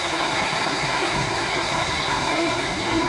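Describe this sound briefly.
Diesel-hauled freight train passing through a station.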